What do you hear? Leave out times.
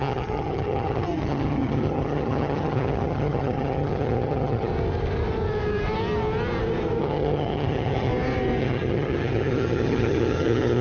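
600cc micro sprint's motorcycle-based engine racing on a dirt oval, its pitch climbing as it accelerates and dropping sharply as it lifts for the turns, over and over.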